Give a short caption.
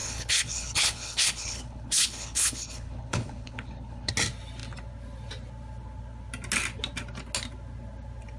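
Handling noise from a smartphone's frame and parts being worked by hand on a silicone repair mat: scattered small clicks and taps.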